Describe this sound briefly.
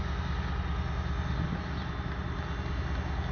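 KiwiRail DL-class diesel-electric locomotive idling while stationary, a steady low engine rumble throughout.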